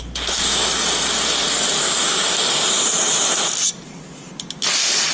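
Aerosol cleaner sprayed through a red extension straw into a Weber carburetor's accelerator-pump squirter nozzle to flush its passage: a brief spurt, then a steady hiss of about three and a half seconds that cuts off suddenly, then another short spurt near the end.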